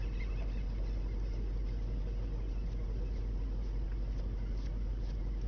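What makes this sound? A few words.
boat engine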